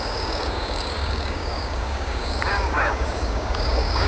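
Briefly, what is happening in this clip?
Outdoor ambience.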